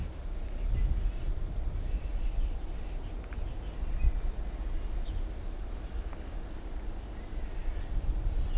Dayuan Dist., Taoyuan City - The plane flew through
near the aircraft runway, Landing, The plane flew through